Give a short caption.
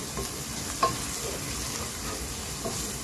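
Diced onion sizzling in olive oil in a frying pan while a wooden spoon stirs it, with small scraping clicks of the spoon on the pan.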